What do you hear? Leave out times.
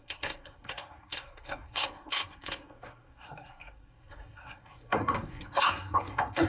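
Ratchet socket wrench clicking as it turns the 17 mm bolt of a rear bump stop mount.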